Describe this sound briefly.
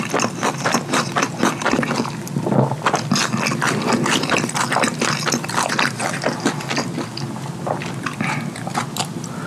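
Close-miked messy eating of cheesy pizza with cheese sauce.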